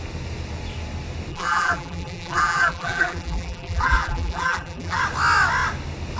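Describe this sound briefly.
House crow cawing.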